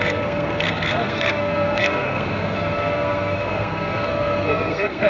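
A steady hum at several fixed pitches, with several sharp clicks in the first half and brief voices near the end.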